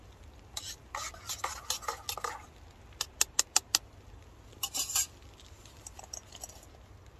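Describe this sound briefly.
A spoon stirring and scraping in a metal camping mug of hot chocolate.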